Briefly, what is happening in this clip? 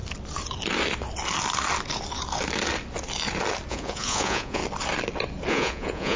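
Pringles crisps being bitten and chewed close to the microphone: an irregular string of sharp crisp crunches, with short quieter gaps between bites.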